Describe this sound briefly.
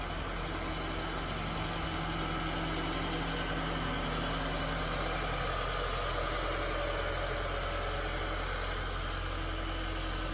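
An amusement park train locomotive's engine idling steadily.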